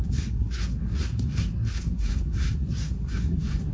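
Henson double-edge safety razor with a Feather blade scraping through lathered beard stubble on the neck, in short quick strokes, about three to four a second.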